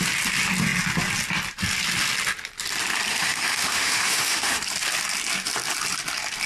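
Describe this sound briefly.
Plastic wrapping film and small plastic bags crinkling as they are handled and packed into a cardboard box, with a few light knocks.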